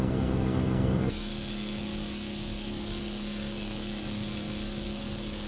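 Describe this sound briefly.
Titan T-51 Mustang's Suzuki V6 with short stack exhausts running steadily in flight, heard from inside the cockpit as an even drone with a strong hum.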